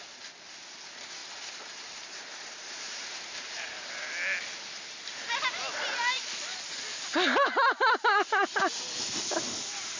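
Sleds sliding over snow, a soft hiss that slowly grows louder. About seven and a half seconds in, a high voice laughs loudly in a run of quick wavering pulses for about a second and a half.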